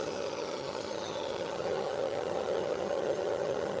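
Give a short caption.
Steady rushing of a Black Box "Hurricane" vacuum pump, four vacuum motors in one unit, holding down a CNC router table.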